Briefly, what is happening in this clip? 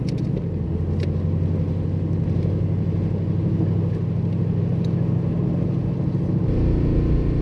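Twin-turbocharged 427 cubic-inch LS V8 heard from inside the car's cabin.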